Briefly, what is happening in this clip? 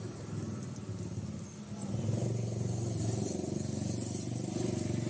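Motor vehicle traffic running close by.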